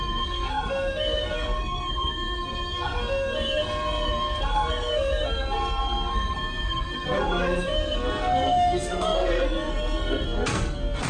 ACO, 14th Floor, 365Hennessy Road, Wanchai, Hong-Kong
香港島 Hong Kong